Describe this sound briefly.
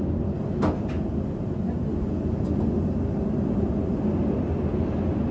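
A metal spatula scraping and clinking against a steel frying pan as a thick mixture is stirred, with about six sharp clinks and brief thin squeals of metal on metal, over a loud steady low background noise.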